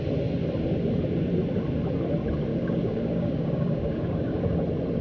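Underwater ambience picked up by a dive camera: a steady low rumble with a faint low hum.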